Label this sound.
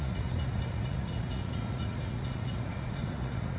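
locomotive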